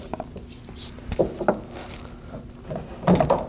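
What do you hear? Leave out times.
Hand tools working the displacement pump's mounting bolts loose on a Graco E-10 proportioner: scattered metal clicks and knocks.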